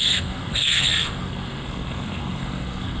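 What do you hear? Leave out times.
A young green-plumaged male satin bowerbird giving about five short, harsh rasping calls at its bower.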